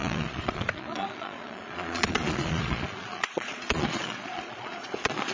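Gunfire echoing over a town: about a dozen irregular shots, some in quick pairs, cracking from a distance.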